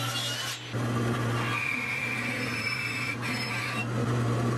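A table saw ripping a 2x6 board for about the first second, then a bandsaw running and cutting along a pine board. A steady motor hum runs under both, with a higher whine through the middle.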